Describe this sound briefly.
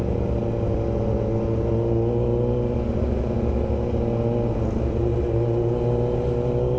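Kawasaki Z900's inline-four engine and exhaust heard from the rider's seat while riding in traffic, revs climbing and falling with the throttle and gear changes.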